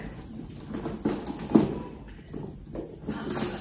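A few soft, irregular knocks and handling noises, the kind made by moving about and handling a handbag and its strap.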